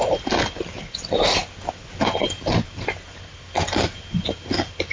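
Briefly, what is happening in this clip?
A mouthful of white-bread sandwich filled with Cheez-It crackers being chewed, with faint, irregular crunches.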